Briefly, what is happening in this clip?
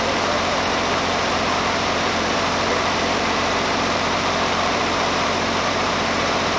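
Swaraj 735 tractor's diesel engine running steadily at an even speed, with no revving.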